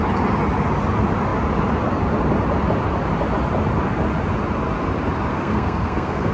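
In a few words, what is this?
traffic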